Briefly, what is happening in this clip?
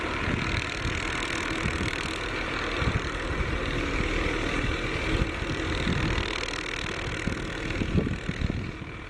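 MD 520N NOTAR helicopter hovering overhead: its single turbine engine and main rotor running steadily, with no tail rotor.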